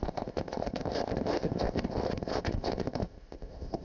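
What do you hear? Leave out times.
Handling noise on the action camera's own housing as it is pulled off one mount and fitted onto a mini flexible tripod.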